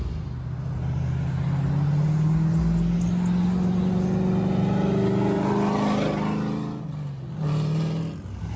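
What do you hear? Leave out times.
Cars pulling away one after another and driving past, their engines rising in pitch several times as they accelerate.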